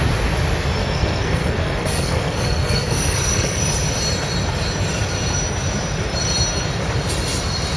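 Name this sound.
freight train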